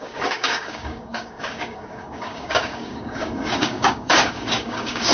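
Rummaging in a cardboard toy box: scattered rustles and small clicks of cardboard and plastic packaging being handled, with one sharper knock about three and a half seconds in.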